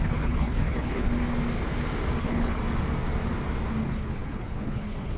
台北市中山區桓安里 - Walking across the different streets
Walking across the different streets, Footsteps, Traffic Sound, Motorcycle Sound, Pedestrians, Construction site sounds, Binaural recordings, Zoom H4n+ Soundman OKM II